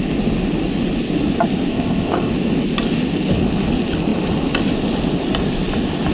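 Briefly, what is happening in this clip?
Steady roar of a camping gas stove burner, with occasional light crackles of onion and pepper frying in a small wok.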